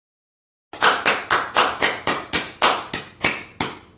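A quick run of about a dozen sharp hits, roughly four a second, each with a short echoing tail, starting about a second in.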